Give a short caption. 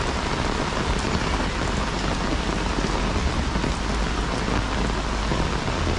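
Rain pouring down steadily, a dense even hiss of drops.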